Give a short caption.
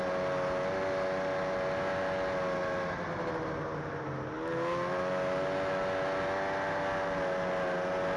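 Arctic Cat snowmobile's two-stroke engine running hard at speed.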